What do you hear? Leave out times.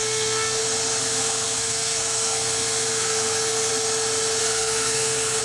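A power cutting tool running steadily as it cuts wood out of a rifle stock's inletting, with a vacuum running alongside to pull away the chips.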